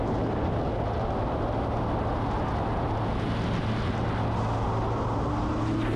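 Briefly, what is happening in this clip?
Honda CG Titan 160 motorcycle riding at a steady speed: wind rush over the microphone with the engine's steady hum underneath.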